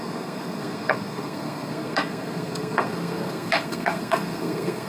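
Sharp, irregular clicks, about seven of them, from a notched metal radius gauge being set and shifted against the frets and strings of a guitar neck.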